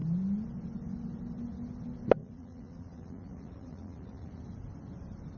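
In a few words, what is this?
air rifle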